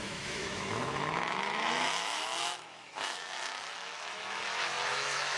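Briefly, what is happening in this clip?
A 1966 Sunbeam Tiger with a 347 stroker Ford V8 and a Mustang convertible launch side by side in a drag race and accelerate hard down the strip.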